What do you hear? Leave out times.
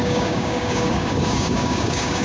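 Freight train wagons rolling over the rails with a steady rumble and clatter of wheels, over a faint, steady, high whine, as the train pulls out and moves off.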